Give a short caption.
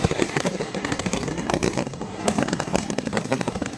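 Fireworks going off without a break.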